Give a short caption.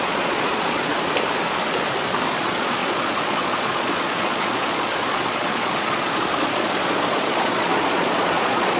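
Mountain stream flowing over rock slabs and boulders, pouring through small cascades: a steady, even rush of water that does not change.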